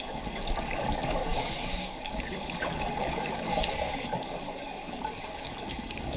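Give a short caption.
A scuba diver breathing through a regulator, heard underwater.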